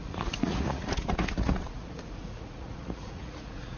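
Rustling and slapping of a common carp being laid down and handled on an unhooking mat, mostly in the first two seconds, over a steady low rumble of wind on the microphone.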